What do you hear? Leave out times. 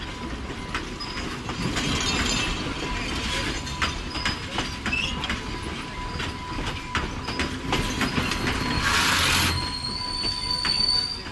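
Diesel-hauled passenger train passing.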